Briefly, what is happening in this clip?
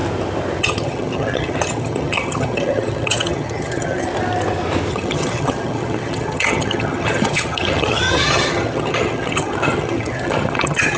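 A person eating crisp fried food: irregular sharp crunching bites and chewing, with no speech.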